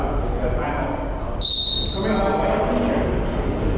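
Spectators' voices murmuring in a gymnasium, with a short, loud, high whistle blast about one and a half seconds in.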